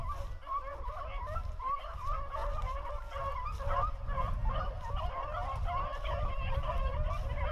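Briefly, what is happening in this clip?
A pack of beagles baying together on a rabbit's track, many overlapping voices throughout, over a low rumble of wind and handling noise on the microphone.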